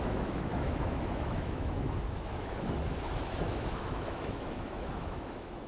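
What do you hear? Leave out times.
Ocean surf washing against the boulders of a rock jetty, mixed with wind buffeting the microphone.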